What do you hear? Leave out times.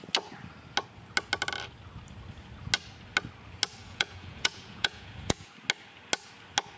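Hammer driving metal nails into a coconut palm trunk.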